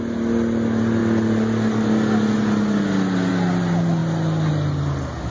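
Off-road jeep's engine revving hard under load in a mud bog. It holds a steady high pitch for about three seconds, then sags slowly and drops away about four and a half seconds in.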